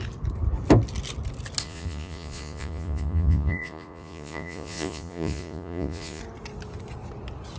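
A bunch of car keys jangling and clicking while held in the hand, with a sharp clink about half a second in. Two short high beeps sound around three and a half seconds in.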